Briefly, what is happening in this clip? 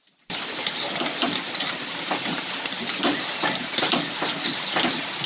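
Ring spanner working the crown-gear bolts on a Mahindra pickup front differential case.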